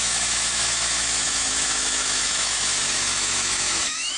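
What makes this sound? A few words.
impact driver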